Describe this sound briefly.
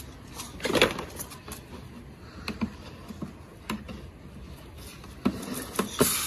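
Scrubbing: irregular rubbing strokes of hand cleaning over a surface.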